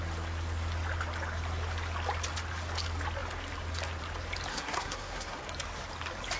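Small wet splashes and sharp clicks of pebbles as a raccoon paws and wades through shallow water on a stony shore, over a low steady hum that fades out a little past halfway.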